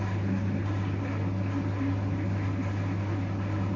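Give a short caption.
A steady low hum at an even level throughout.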